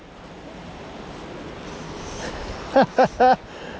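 Steady, low rushing of moving river water and wind on the microphone, with a man's voice breaking in briefly for three quick syllables about three seconds in.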